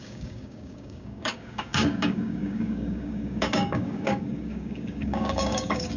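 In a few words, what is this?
pouring water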